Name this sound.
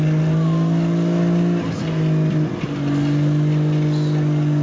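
truck engine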